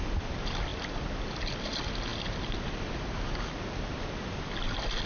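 Water lapping against a plastic fishing kayak's hull, over a steady low rumble, with a few short splashy rustles while a small fish is handled over the boat.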